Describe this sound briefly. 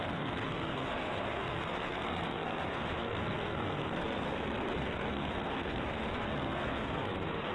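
Loud, distorted rush of air over the microphone of a small camera strapped under the wing of a radio-controlled model plane in flight, with the drone of its motor and propeller underneath, changing pitch now and then.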